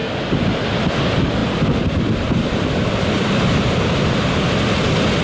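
Surf breaking on a rocky shore, a loud steady rush, with wind buffeting the microphone.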